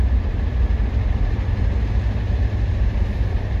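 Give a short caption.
Steady low rumble of heavy engines running at idle.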